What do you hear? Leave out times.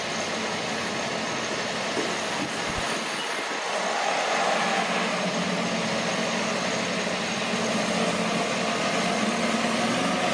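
Heavy diesel trucks driving past with engine and road noise.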